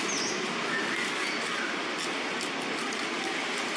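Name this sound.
ambience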